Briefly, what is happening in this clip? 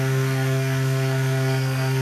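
Electric random orbit sander running steadily with its pad pressed on a steel hatch, sanding off rust and mill scale: a steady motor hum with a hiss above it.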